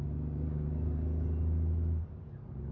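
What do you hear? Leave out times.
Western Star truck's diesel engine heard from inside the cab, running loud and steady.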